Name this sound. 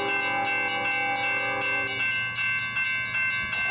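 train horn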